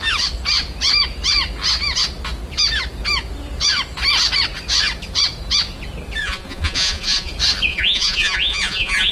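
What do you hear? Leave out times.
Bold-striped tit-babblers (ciung air coreng) calling.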